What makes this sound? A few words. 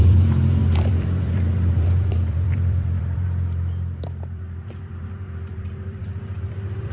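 engine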